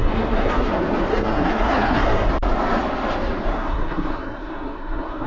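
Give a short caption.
Jet airliner passing close by.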